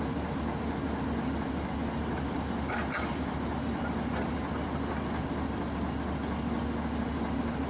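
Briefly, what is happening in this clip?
Heavy diesel engine of a log-loading excavator running steadily.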